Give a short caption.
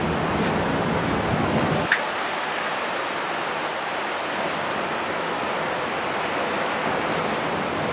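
Steady rushing wind and water noise on the open deck of a moving ship, with no pitched tones.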